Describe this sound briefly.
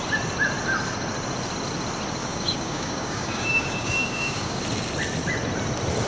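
Forest ambience: a steady high insect drone, with a few short bird chirps and one longer whistled bird note.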